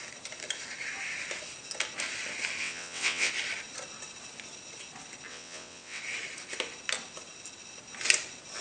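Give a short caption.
Small clicks, taps and scrapes of plastic and metal as a 120 film spool fitted with adapters is handled and seated in an old Kodak SIX-16 camera and its winding key end is worked.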